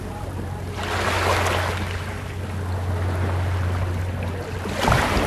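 Small, gentle waves lapping onto a shore of coral rubble and pebbles, washing in twice: about a second in and again near the end. A steady low hum runs underneath.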